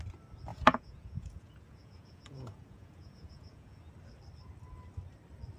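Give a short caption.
Insects chirping in short, evenly repeated pulses.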